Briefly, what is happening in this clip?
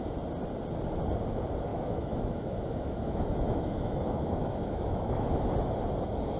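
Wind buffeting the microphone over ocean swell washing and breaking against the rock ledge: a steady, low rush with no let-up.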